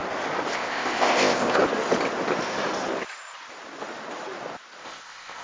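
A passenger train rolling away across a street level crossing: a dense, steady rush of wheel and rail noise that cuts off abruptly about three seconds in. After the cut, a quieter hiss of wind on the microphone.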